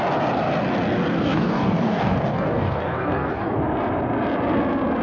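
Loud, steady jet noise from an F-22 Raptor's two turbofan engines at high power as the fighter takes off and pulls up into a steep climb.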